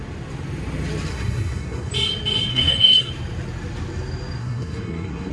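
A vehicle horn beeps three short times about one and a half seconds in, over a steady low rumble of traffic.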